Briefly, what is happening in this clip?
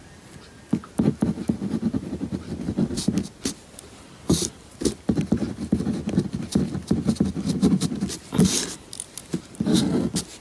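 Ballpoint pen scratching across paper on a clipboard in short runs of strokes, with scattered sharp taps and clicks.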